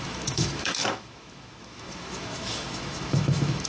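Small clicks and taps of a precision screwdriver and a smartphone being handled while the last back-cover screws go in: a few sharp clicks in the first second, then a short quieter stretch, then a couple more knocks near the end.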